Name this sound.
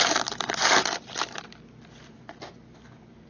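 pack wrapper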